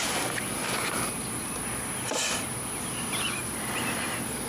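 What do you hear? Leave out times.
Steady high-pitched drone of insects in the grass, with several short knocks and rustles scattered through it.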